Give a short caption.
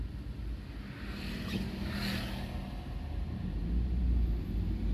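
Low, steady engine and road rumble heard from inside a car's cabin as it moves slowly in traffic on a wet road, swelling now and then, with a few short hisses.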